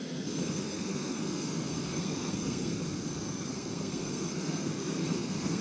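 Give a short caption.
Small MSR backpacking stove on an IsoPro isobutane canister: gas hissing from the opened valve.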